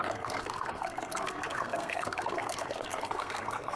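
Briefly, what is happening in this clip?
Shallow river water running in a thin sheet over rock: a steady trickle made of many small splashes.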